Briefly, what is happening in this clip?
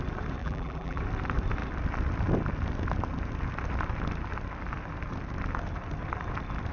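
Bicycle tyres rolling over a dirt and gravel path, with a steady low rumble of wind on the microphone and many small crunches and ticks of grit under the wheels, growing gradually louder through the ride.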